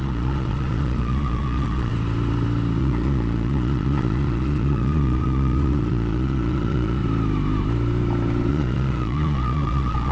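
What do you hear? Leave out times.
2018 Honda CBR1000RR's inline-four running through an SC-Project SC1-R aftermarket exhaust.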